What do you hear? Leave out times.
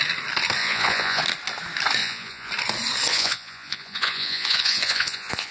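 Scratchy, crackling handling noise from a hand rubbing against the recording device while playing with a plastic toy track, full of small clicks.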